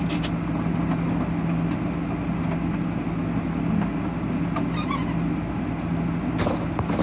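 Steady low mechanical hum from a household appliance, with faint rustling and a few soft clicks and knocks near the end.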